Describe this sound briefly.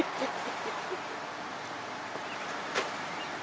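Steady rushing background noise.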